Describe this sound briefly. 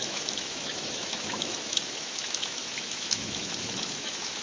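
Steady rain falling in a thunderstorm, a dense even hiss of drops. Faint low rumbles of thunder swell under it a few times.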